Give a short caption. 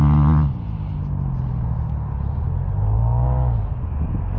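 Dirt bike engines idling, with the pitch rising and falling as the throttle is blipped.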